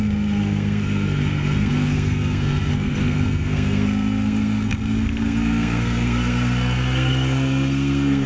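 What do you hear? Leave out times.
Kawasaki Ninja 650 parallel-twin engine running under way, its pitch rising and falling as the throttle is rolled on and off through the bends.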